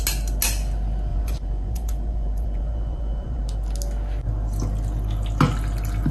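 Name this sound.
ice cubes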